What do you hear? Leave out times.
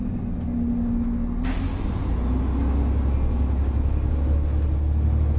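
Volvo Olympian double-decker bus with a Voith automatic gearbox heard from on board, its diesel engine running on the road.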